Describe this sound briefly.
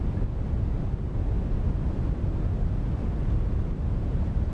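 Loud, steady rumbling background noise, strongest in the low range, with no distinct events in it.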